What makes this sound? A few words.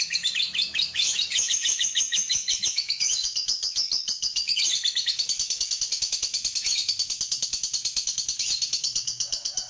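lovebird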